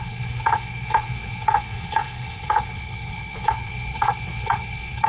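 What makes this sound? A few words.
hard drive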